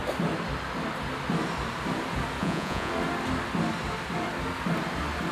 cologne, neumarkt, circus roncalli
soundmap: cologne/ nrw
neumarkt atmo während einer abendlichen vorstellung des circus roncalli
project: social ambiences/ listen to the people - in & outdoor nearfield recordings